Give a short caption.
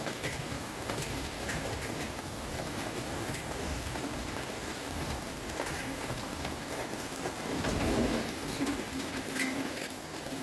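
Thunder rumbling over steady rain, with drops pattering and dripping.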